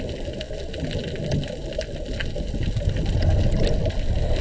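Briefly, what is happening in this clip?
Scuba breathing through a regulator heard underwater in a GoPro housing.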